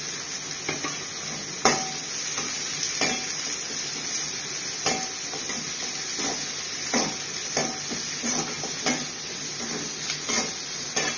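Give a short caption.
Whole shallots and curry leaves sizzling in a metal kadai.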